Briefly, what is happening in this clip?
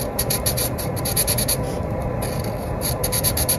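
Felt-tip marker drawing on paper.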